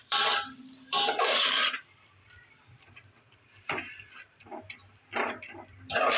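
A ladle scraping and stirring a thick chana dal and jaggery filling around a metal pot, in separate strokes with short pauses between. The filling is cooking down on a low flame to thicken.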